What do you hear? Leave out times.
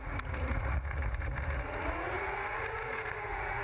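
Onboard sound of a kart cross buggy's engine racing, its note climbing and falling repeatedly as it accelerates and lifts through the corners.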